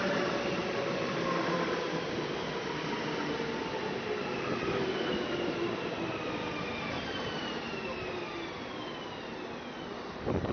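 Alstom Coradia Continental (DB class 1440) electric multiple unit running into the platform and braking, its traction motors giving a whine that slowly falls in pitch over wheel-on-rail rumble.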